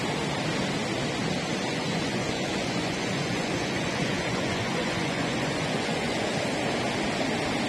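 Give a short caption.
Shallow river water running and rippling over rocks, a steady even rush.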